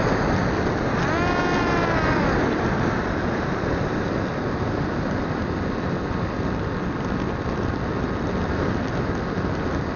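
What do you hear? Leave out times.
Onboard-camera audio of an R/C flying wing in flight.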